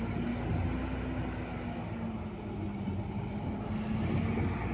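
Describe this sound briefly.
Heavy diesel engine running steadily.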